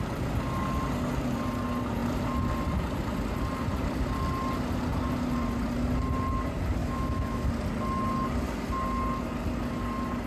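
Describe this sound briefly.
A Volvo semi truck backing up, its reverse alarm beeping at one steady pitch over and over, over the rumble of the running diesel engine.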